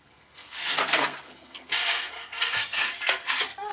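Broken brick and mortar rubble being scraped and scooped out of a fireplace firebox with a long-handled tool, in several short, gritty scrapes and clatters.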